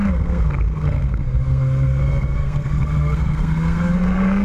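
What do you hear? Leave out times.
Rotax Max 125cc single-cylinder two-stroke kart engine heard onboard at race pace.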